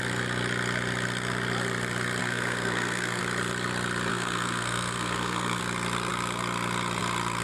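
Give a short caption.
Diesel tractor engines running steadily.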